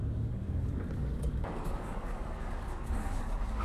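Low rumble of a 2014 Harley-Davidson Iron 883's air-cooled V-twin as the motorcycle rolls slowly. The higher hiss cuts off abruptly about one and a half seconds in, while the low rumble carries on.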